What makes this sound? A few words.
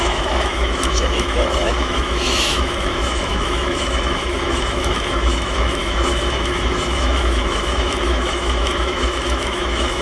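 wind noise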